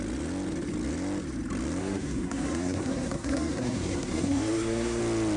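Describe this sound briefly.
Hoisted car engine.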